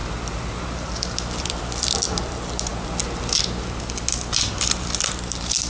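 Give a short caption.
A black adhesive pore strip being slowly peeled off a nose, giving a series of small sharp crackles and ticks as it pulls away from the skin.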